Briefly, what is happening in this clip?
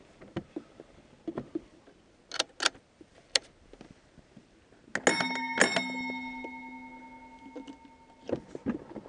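Steel wheels of a small battery-electric ride-on railway car clicking and knocking over 7½-inch gauge track.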